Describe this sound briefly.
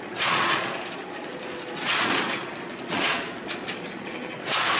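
Hand-cranked Babbage Difference Engine No. 2 running: its metal gears, figure-wheel columns and carry levers clatter.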